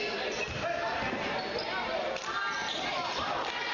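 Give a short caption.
Basketball dribbled on a hardwood gym floor, a run of bounces in a large echoing hall, with players' and spectators' voices throughout.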